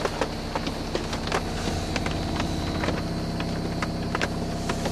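Electric pump motor of the 1987 Lincoln Mark VII's electro-hydraulic ABS brake unit running steadily, heard from inside the cabin, building pressure in the brake accumulator. Rain taps lightly on the car at the same time.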